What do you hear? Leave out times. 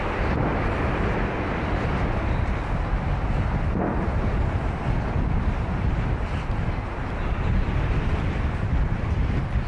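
Wind buffeting the microphone over a steady low outdoor city rumble, with a few faint knocks scattered through.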